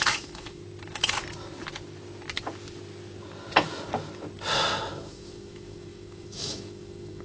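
A 3x3 Rubik's cube being turned by hand: short plastic clicks and rattles of the layers twisting, in separate bursts a second or two apart, the longest about four and a half seconds in. A steady low hum runs underneath.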